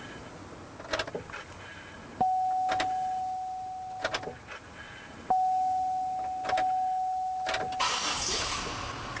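A 2004 Chevrolet Impala's ignition being cycled on to prime the electric fuel pump after a fuel-filter change. Key clicks are followed twice by the pump switching on with a steady whine for about two seconds. Near the end there is a burst of rushing noise.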